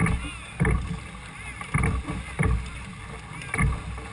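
Rowing strokes of a wooden pilot gig under race pace: the oars knock twice with each stroke, about every two seconds, over water rushing along the hull.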